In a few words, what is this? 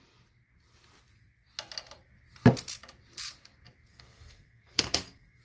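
ratchet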